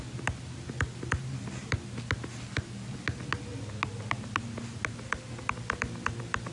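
Stylus tip clicking against a tablet screen during handwriting: sharp, irregular clicks, about three a second, over a faint steady low hum.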